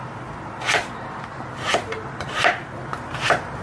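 Chef's knife chopping raw pumpkin into cubes on a plastic cutting board: about five sharp chops, roughly one a second, each blade strike knocking on the board.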